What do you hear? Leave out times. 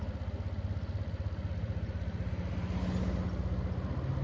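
Motor scooter engine running while being ridden, with road and wind noise.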